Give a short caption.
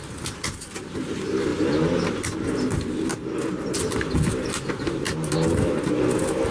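Hands handling a multiwall polycarbonate roofing sheet and its protective plastic film, making scattered clicks and crackles, while a dove coos in several phrases.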